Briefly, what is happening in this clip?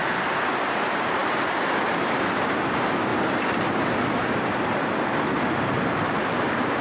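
Airbus A380's four Rolls-Royce Trent 900 turbofans at high power as the jet climbs away after takeoff.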